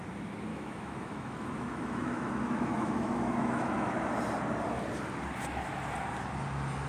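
Engine noise of a passing vehicle heard from inside a building, a steady rumble that swells to its loudest about halfway through and then fades.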